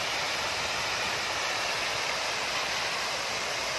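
Large park fountain: tall water jets falling and splashing into the stone basin, a steady, even rush of water.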